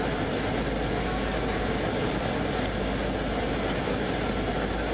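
Airliner cabin noise during descent: the engines and rushing airflow make a steady deep rumble under an even rush of sound.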